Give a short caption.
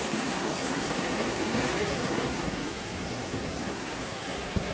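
Small waves breaking and washing on a beach, with wind buffeting the microphone.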